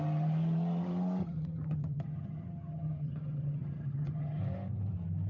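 Off-road racing pickup truck's engine revving hard as it passes close by, its pitch rising, then breaking off sharply about one and a half seconds in and carrying on lower and unsteadier, with a few sharp clicks; near the end the engine note climbs again.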